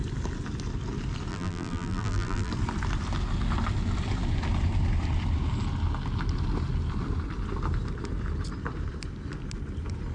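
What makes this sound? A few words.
engine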